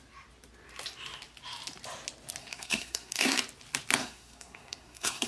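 Packing tape on a cardboard box being picked and pulled at by a baby's fingers: irregular crinkling and crackling of the tape and cardboard.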